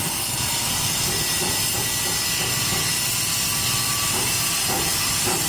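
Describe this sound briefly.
A steady loud hiss throughout.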